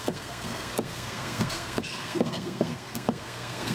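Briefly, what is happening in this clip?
Kitchen knife chopping live squid on a white plastic cutting board.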